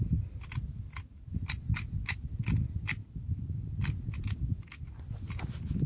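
A run of irregular sharp clicks, a few a second, from a small gun being handled and readied, over a low rumble of wind on the microphone.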